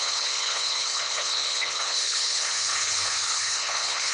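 Vertical band saw cutting lengthwise through a log slab: a steady, loud hiss of the blade in the wood, growing brighter about two seconds in.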